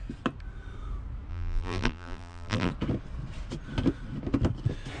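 Round plastic screw-in deck hatch being handled: a series of sharp plastic clicks and knocks as the lid is set back into its ring and twisted shut, over a low steady rumble.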